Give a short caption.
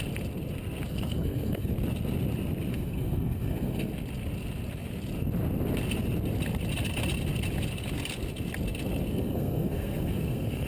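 Wind buffeting a helmet-mounted camera's microphone, mixed with tyre rumble and rattling from a mountain bike descending a rough dirt trail.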